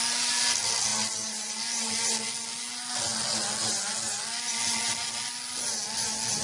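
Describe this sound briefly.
Electric angle grinder running steadily as it grinds rust off an iron railing, its whine wavering in pitch as the disc is pressed against the metal.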